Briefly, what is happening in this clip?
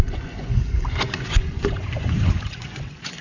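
Seawater splashing and sloshing as a plastic-screen bubo fish trap is hauled up alongside an outrigger boat, with scattered knocks against the hull and rigging.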